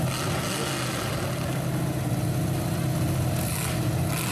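Demolition derby cars' engines idling loudly and steadily, a low even drone. Two short hissing noises come near the end.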